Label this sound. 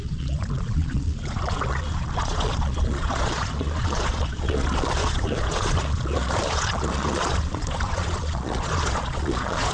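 footsteps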